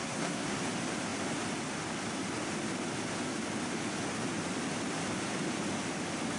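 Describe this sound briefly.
Debris flow of mud and stones running down a gully in morainic deposit: a loud, steady rushing like a waterfall, without a break.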